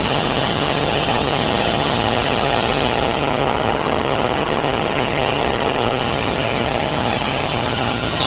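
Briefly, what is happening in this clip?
Steady drone of running industrial plant machinery, a low hum with several steady tones underneath and no change in level.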